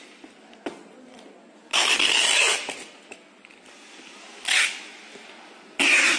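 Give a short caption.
Packing tape pulled off a handheld tape dispenser gun onto a cardboard carton in about six loud ripping screeches.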